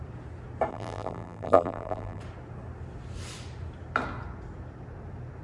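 A few clinks and knocks as a metal stovetop kettle is handled against a plastic funnel and glass mason jar, the loudest about two seconds in. There is a brief hiss in the middle, over a low steady hum.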